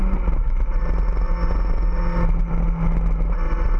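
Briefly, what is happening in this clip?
Kawasaki ZX-14R's 1441 cc inline-four engine pulling along the road.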